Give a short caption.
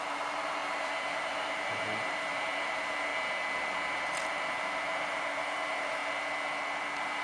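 Cooling fans of two 300 W lipo balance chargers and their switching DC power supplies running steadily while charging a 10S drone battery: an even whirring hiss with a few faint steady whines.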